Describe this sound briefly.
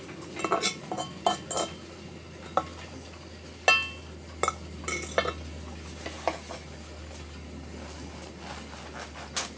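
Cutlery and dishes clinking: a string of separate clinks and knocks, some ringing briefly, over a low steady hum.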